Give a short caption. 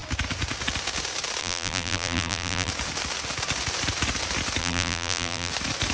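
Fireworks firing in a dense, unbroken barrage of rapid shots and crackle, like machine-gun fire, with low comets launched in quick volleys.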